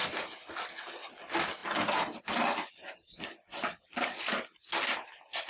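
Plastic doll fairy wings rustling and clattering as a hand rummages through them in a cardboard box: a run of short, uneven bursts.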